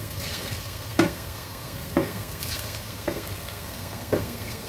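Rice-flour ring murukku deep-frying in hot oil, a steady sizzle, left unstirred while it cooks. A sharp click sounds about once a second over it.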